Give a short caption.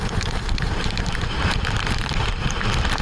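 Typhoon wind and driving rain: a steady low rumble of gusts buffeting the camera's microphone under a dense patter of rain and spray striking the camera, with the rough sea surging beneath.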